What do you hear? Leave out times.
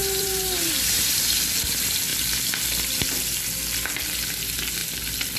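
A raw chicken drumstick, coated in an egg-and-spice marinade, sizzling steadily in very hot frying oil in a pan, just after being lowered in.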